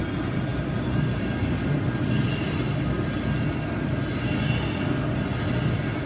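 MIC-30L vacuum homogenizing mixer running with its homogenizer and mixing drive on, a steady mechanical hum. A higher hiss swells and fades twice.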